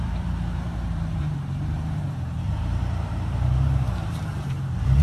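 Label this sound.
jeep engine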